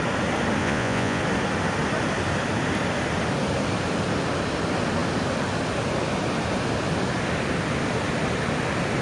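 Niagara Falls: the steady, unbroken rush of a huge volume of falling water.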